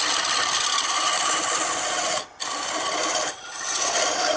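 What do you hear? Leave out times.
A turning chisel cutting into spinning wood on a lathe, a rasping shaving sound.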